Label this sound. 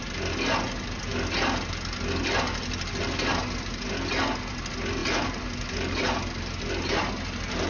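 bandsaw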